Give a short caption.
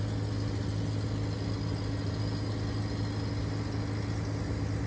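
An engine running steadily at one even pitch.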